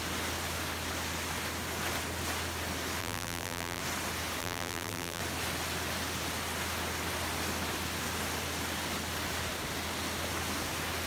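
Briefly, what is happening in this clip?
Bow wave rushing and hissing steadily as the boat's hull cuts through the sea, with a constant low drone underneath.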